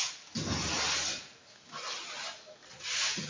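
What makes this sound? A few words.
microphone rubbing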